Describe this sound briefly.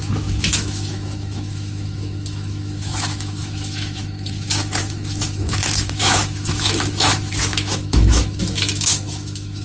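Green slime squished, stretched and poked by hand on a stone counter, giving irregular sticky crackles and popping clicks, with a few louder pops. A steady low hum runs underneath.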